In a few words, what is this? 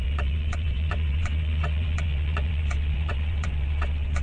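car indicator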